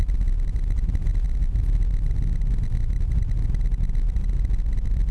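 Suzuki Grand Vitara driving through deep snow, heard from inside the cabin: a steady low rumble of engine and running noise.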